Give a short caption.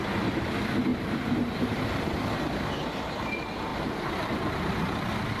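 Diesel multiple-unit railcars running slowly past with a steady engine drone and a low hum, along with wheel and running noise on the track.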